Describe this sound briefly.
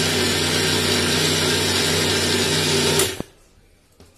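Electric mixer grinder running with its small steel jar, dry-grinding cashews and cucumber seeds with cardamom into powder.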